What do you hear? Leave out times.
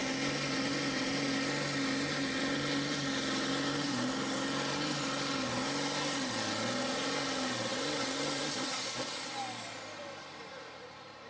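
A John Deere Pro Farm pulling tractor's turbocharged diesel engine revs up and hauls the weight-transfer sled down the track under full load.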